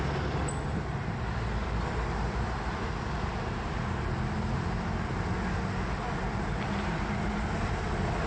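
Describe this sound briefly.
City street traffic: cars and buses driving past in a steady wash of road noise.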